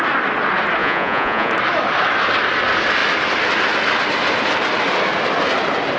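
Steady roar of several Aermacchi MB-339 PAN jet trainers flying past, each powered by a single turbojet.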